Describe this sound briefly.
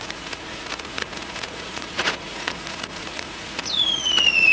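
Steady hiss and faint crackle of an old home-video soundtrack.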